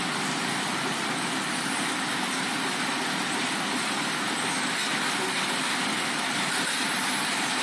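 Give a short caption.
Steady hum and hiss of running machinery.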